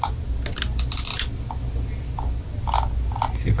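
Scattered light clicks of a computer mouse scroll wheel being turned with the Control key held, stepping the microscope's focus, with a quick run of clicks about a second in, over a low steady hum.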